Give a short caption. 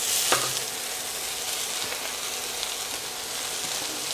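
Fresh fenugreek leaves sizzling in a hot stainless steel pan as they are stirred with a spatula: a steady frying hiss.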